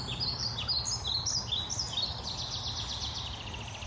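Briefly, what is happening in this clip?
Songbirds chirping in quick repeated series, several times, over a steady low hum and the water noise of a small boat moving along a canal.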